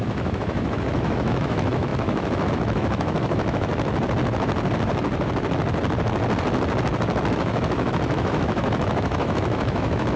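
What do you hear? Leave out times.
Tour helicopter in flight.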